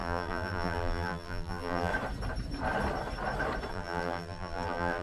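Minneapolis steam traction engine running: a steady steam hiss with irregular surges.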